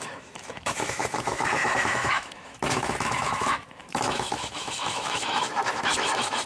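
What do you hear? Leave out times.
A pen scribbling fast and hard on paper.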